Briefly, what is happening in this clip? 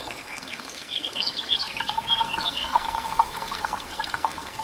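Water trickling and dripping steadily.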